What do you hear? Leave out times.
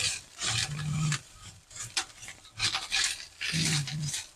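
A spoon stirring and scraping grated coconut and roasted spices around a stainless steel pan in irregular strokes. The burner is off, and the dry mix is being toasted in the pan's leftover heat.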